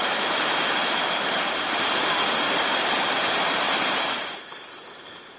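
Fast-flowing rocky hill stream rushing steadily and loudly. About four seconds in it cuts off abruptly, leaving only a much quieter steady hiss.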